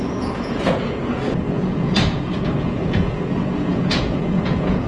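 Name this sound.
manure conveyor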